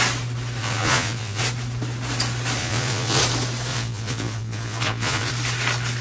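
White packaging wrap rustling and crinkling in irregular bursts as it is pulled and folded off a new tote bag.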